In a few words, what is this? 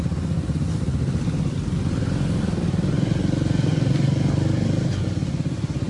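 motorcycle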